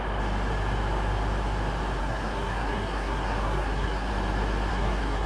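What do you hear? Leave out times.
Diesel train running steadily.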